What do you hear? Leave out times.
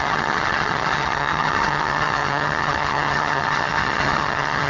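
Racing kart engine heard on board at racing speed.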